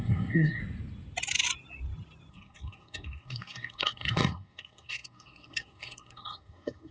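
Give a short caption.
Small knife cutting tomatoes and pieces dropping into an earthenware bowl: scattered light clicks and knocks.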